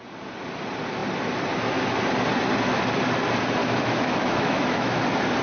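Steady rushing of grow-tent circulation fans with a low hum under it, fading in over the first second or so and then holding even.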